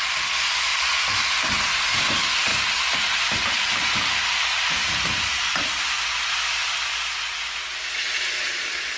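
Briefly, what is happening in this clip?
Chopped vegetables and whole fish sizzling in dendê palm oil in a pan on a gas stove, a steady hiss with scattered soft knocks as the fish are laid in and handled with a spatula.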